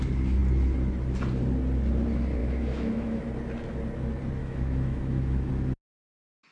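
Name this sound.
rumble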